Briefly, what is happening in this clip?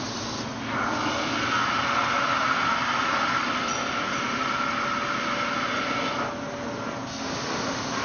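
Hot water extraction carpet-cleaning wand pulling suction across carpet.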